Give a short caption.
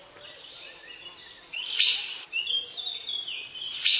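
Eurasian magpie calling.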